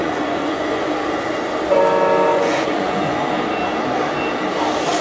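A single short horn toot, under a second long, about two seconds in, over a steady mechanical hum.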